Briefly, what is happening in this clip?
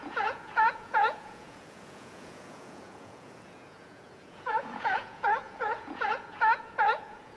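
Seal barking.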